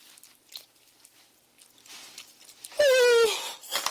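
Soft chewing and mouth sounds, then about three seconds in a man's short, very loud cry that falls in pitch, about half a second long: a reaction to food too hot in his mouth.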